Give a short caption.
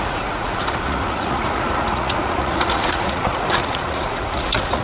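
Steady rush of turbulent water pouring from a dam's open spillway gates around a drifting boat, with a few sharp clicks and knocks.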